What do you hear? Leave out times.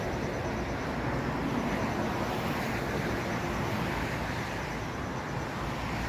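Road traffic: cars and vans passing, a steady tyre and engine noise that swells and fades as each vehicle goes by.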